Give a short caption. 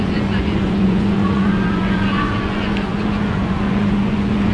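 A steady low motor hum holding one constant pitch, with faint distant voices now and then.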